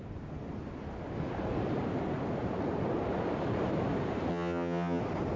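Atlantic ocean surf breaking and washing ashore: a steady rushing noise that swells about a second in and eases slightly near the end.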